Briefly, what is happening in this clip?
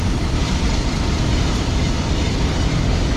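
Hitachi-built 2,000 hp diesel locomotive heard from inside its cab: a loud, steady engine drone over the rumble of the train running on the track.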